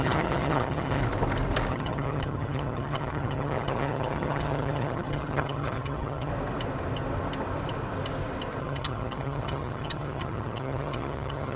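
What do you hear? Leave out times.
A car driving through city streets, heard from the car itself: steady engine and tyre noise.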